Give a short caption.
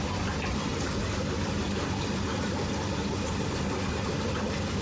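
Steady sound of water in a hatchery tank of black tiger shrimp post-larvae, with a few faint ticks.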